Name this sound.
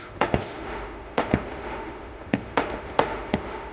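fireworks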